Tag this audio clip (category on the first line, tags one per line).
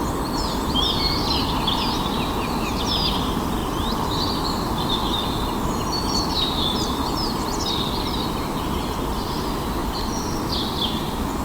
Soundscapes > Nature
modified-soundscape
data-to-sound
soundscape
sound-installation
Dendrophone
nature
phenological-recording
natural-soundscape
weather-data
raspberry-pi
alice-holt-forest
artistic-intervention
field-recording